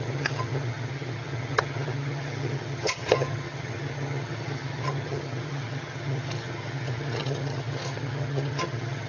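Light clicks and scrapes of a wire paperclip being worked into the plastic terminals of a Ford EEC-IV self-test connector, with a pair of sharper clicks about two and a half seconds in, over a steady low hum.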